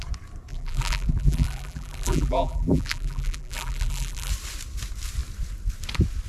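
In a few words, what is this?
chainsaw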